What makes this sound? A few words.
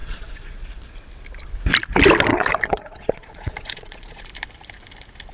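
water splash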